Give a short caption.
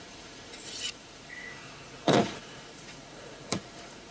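Fillet knife being sharpened on a ceramic stone.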